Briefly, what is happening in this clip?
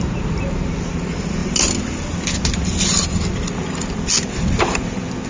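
Sharp metallic clicks and clatter of hand tools being handled: a wire stripper and a ratcheting MC4 crimping tool.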